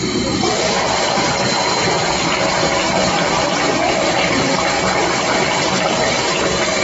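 Thick curry simmering in a metal kadai on a gas burner: faint, steady bubbling with small pops. About half a second in there is a sharp click as the lid comes off, and the bubbling is clearer after it.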